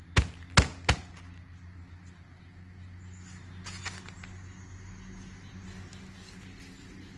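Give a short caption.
A metal pick clicks and scrapes against the metal of an opened fuel pump body, clearing rust and sediment out of the pump's inlet and valve pockets, with sharp clicks in short clusters.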